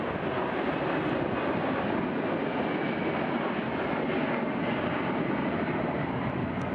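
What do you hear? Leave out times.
Electric inspection train at a station platform, a steady even hum.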